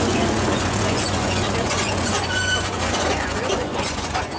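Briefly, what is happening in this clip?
Farm tractor engine running steadily at low speed as it pulls a wagon along a dirt track.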